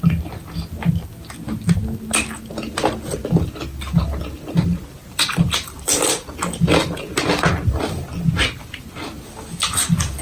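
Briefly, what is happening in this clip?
A person chewing and biting food close to a microphone, with scattered short crunches and clicks.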